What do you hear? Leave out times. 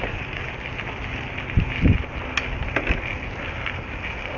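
Steady rushing noise with a few dull thumps and one sharp click, from a handheld camera moving quickly along a dirt trail: wind and handling noise on the microphone.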